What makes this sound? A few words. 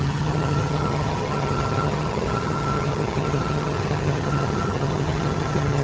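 backup alarm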